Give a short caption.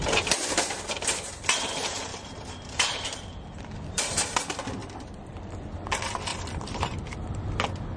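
A plastic-and-metal shopping cart being pulled out of a cart corral and pushed across an asphalt parking lot. Its wheels rumble steadily, broken by repeated sharp rattles and clanks from the metal frame and wire seat.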